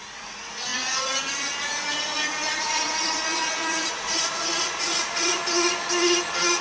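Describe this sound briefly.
Electric drill motor spinning up and boring into an ash walking-stick shank.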